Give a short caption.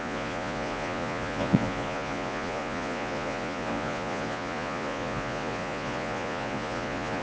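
A steady rushing noise, like flowing water.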